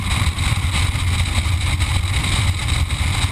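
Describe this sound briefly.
Motorcycle cruising at a steady speed: an even engine drone mixed with wind rushing over the microphone, with no changes in pitch or loudness.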